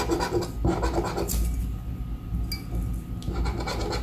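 Scratch-off lottery ticket being scraped with a scratcher tool: quick rasping strokes across the latex coating, easing off in the middle, then picking up again near the end.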